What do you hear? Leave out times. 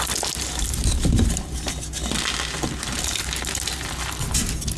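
Blocks of dyed gym chalk crunching and crumbling.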